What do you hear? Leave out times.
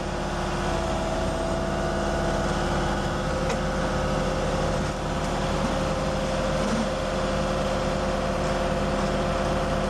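Bobcat 435G compact excavator's Kubota V2403 four-cylinder diesel engine running steadily, with a few held higher whining tones over the engine note.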